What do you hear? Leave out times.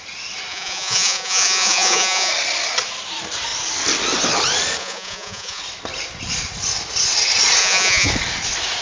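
Radio-controlled off-road buggies driving on a dirt track, their motors revving up and down in pitch over the hiss of tyres on loose gravel.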